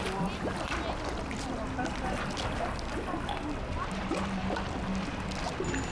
Novigrad, Croatia - three round and two square holes
sounds of sea and night walkers